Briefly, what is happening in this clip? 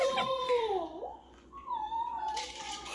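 A dog whining.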